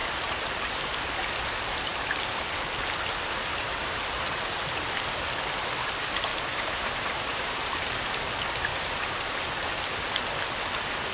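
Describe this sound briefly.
Soundscape of falling rain.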